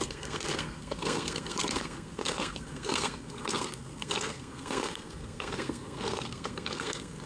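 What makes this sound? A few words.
footsteps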